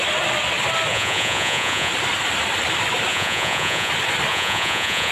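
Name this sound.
flowing water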